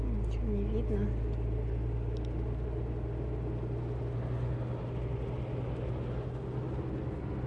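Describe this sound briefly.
Steady low drone of a double-decker coach bus on the move, heard inside the cabin: engine and road noise.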